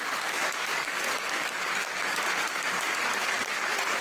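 Audience applauding: many hands clapping steadily, with some sharp individual claps standing out close by.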